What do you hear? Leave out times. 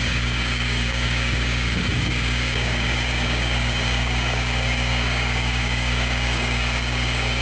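A steady low hum with an even hiss, with a few faint ticks; no distinct event.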